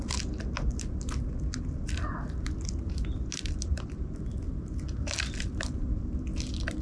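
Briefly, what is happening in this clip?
Eurasian tree sparrows pecking seed from a plastic feeding tray close to the microphone: an irregular run of sharp little clicks and crunches as their beaks strike the tray and crack the seeds.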